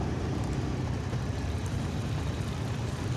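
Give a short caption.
Motorcycle engine running steadily while riding along a street.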